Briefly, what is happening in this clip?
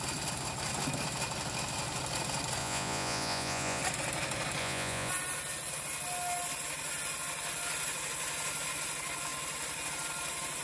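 A homemade bandsaw mill runs with a steady mechanical hum, and its blade cuts through a dry acacia board with a louder rasping sound.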